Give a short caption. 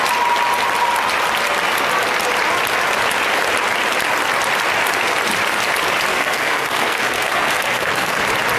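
Audience applauding steadily, a hall full of hands clapping.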